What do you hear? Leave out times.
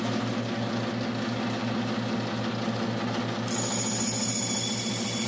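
Band saw running steadily with an even motor hum, its blade cutting through a thin sheet of wood.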